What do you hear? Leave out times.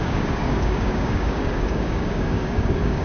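Steady rumbling noise of a bicycle rolling over a brick sidewalk, with wind on the action camera's microphone and a few faint ticks.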